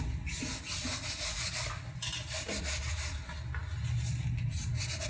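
A clean paper towel pressed and rubbed over wet watercolor paper: faint, repeated scuffing and rustling that comes and goes. It is blotting the paper dry and lifting the paint off to lighten the area.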